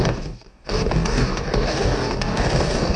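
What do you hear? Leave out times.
Kyosho Blizzard SR RC snowcat driving through snow: its electric drive whirs and its tracks clatter rapidly and densely.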